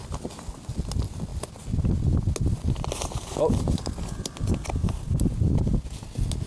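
Hands handling two inflated nylon TPU sleeping pads, giving low muffled thumps and fabric rustle, with a few sharp clicks as the snap buttons joining their sides are pressed together.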